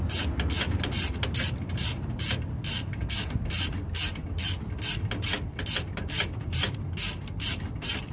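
Socket ratchet wrench clicking in quick, even strokes, about three to four clicks a second, as an exhaust bolt is backed off.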